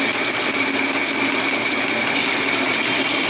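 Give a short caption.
Biryani masala simmering in a large aluminium pot, with frequent small pops and crackles, over a steady machine hum with a high whine.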